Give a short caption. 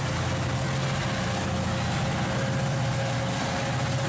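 Caltrain passenger train with its MP36PH-3C diesel locomotive at the rear, passing close and moving away.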